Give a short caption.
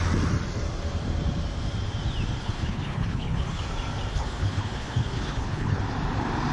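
Road traffic on a city street: cars, pickup trucks and motorbikes driving past one after another, the engine and tyre noise swelling and fading as each goes by.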